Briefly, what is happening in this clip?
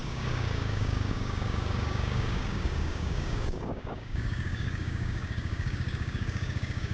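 Motor scooter ride with wind rushing over the microphone and the engine running underneath.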